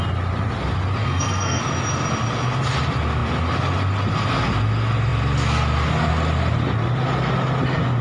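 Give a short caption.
A vehicle engine running steadily with a low hum that shifts slightly in pitch.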